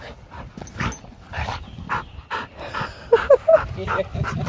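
Two dogs play-wrestling at close range: short, irregular bursts of panting, huffing and snuffling, with a few brief whining squeaks about three and a half seconds in.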